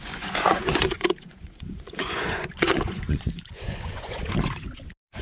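Shallow water sloshing and splashing in irregular bursts as a mud crab is lifted out of it and feet wade through. The sound drops out for an instant near the end.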